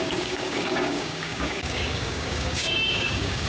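Chopped cauliflower tipped into a steel pot of potatoes frying in masala, with sizzling, scattered clicks and a ringing metal clink about two and a half seconds in. A low rumble runs underneath from about halfway.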